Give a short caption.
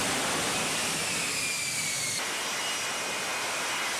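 F-35B Lightning II's jet engine running at high power, a loud rush with a high turbine whine on top, as the jet hovers for a vertical landing. The whine slides down in pitch a couple of times.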